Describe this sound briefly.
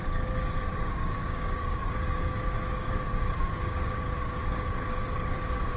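VW Mk4 2.0L four-cylinder engine running.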